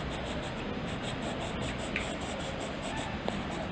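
Green colored pencil shading on paper: a soft, steady scratching of the pencil tip rubbing over the page.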